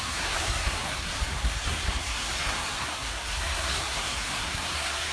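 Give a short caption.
Small sea waves lapping and washing up a shallow pebbly sand beach in a steady hiss, with a low rumble of wind on the microphone.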